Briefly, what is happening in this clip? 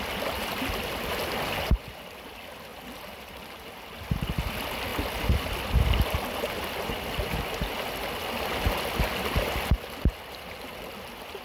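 A small rocky stream rushing and splashing over stones and around a fallen log: a steady wash of running water that drops and rises in level a few times. A few brief low thumps stand out above it.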